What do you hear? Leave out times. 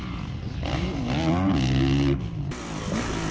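Motocross dirt bike engine being ridden hard, its pitch climbing and falling again and again as the rider opens and chops the throttle around the track, with a few abrupt throttle cuts.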